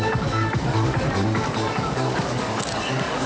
Flexeiras - Trairi - Ceará, Brazil - Nas ruas noturnas de Flexeiras
Nas ruas de Flexeiras